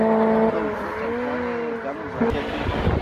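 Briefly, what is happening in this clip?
Rally car driven hard past at high revs.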